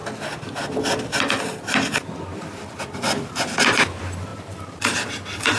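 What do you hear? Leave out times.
Large kitchen knife slicing a peeled raw potato on a bamboo cutting board.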